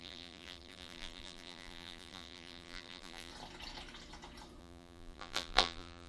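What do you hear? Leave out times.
Water trickling and pouring as measured water and cleaning solution go into the tank of a Hornady Lock-N-Load Sonic Cleaner 2L.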